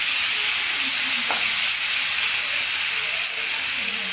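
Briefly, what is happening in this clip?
Onion and spice masala sizzling steadily in hot oil in a non-stick kadai as it is fried down for chicken kasa.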